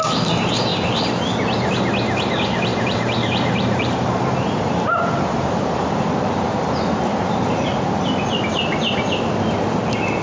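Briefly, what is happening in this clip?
Songbirds calling and trilling in series of quick chirps over a steady low background hum.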